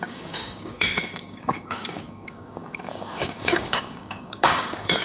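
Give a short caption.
Metal spoon clinking and scraping against a plate while children eat: a few sharp clinks with a short ring.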